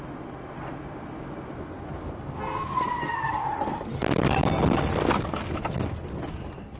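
A car skidding out of control, heard from inside: about two and a half seconds in its tyres squeal for about a second, then a loud rush of tyre and dirt noise as it slides off the road onto the dirt shoulder, easing off near the end.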